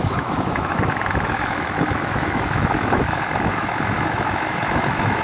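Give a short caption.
Motorcycle engine running as the bike rides along, heard from the bike itself, mixed with a dense rumble of wind and road noise.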